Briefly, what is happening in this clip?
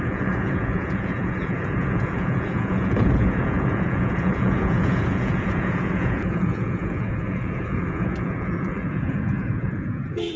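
Steady rumble of road and wind noise from a car driving along, heard from inside the cabin.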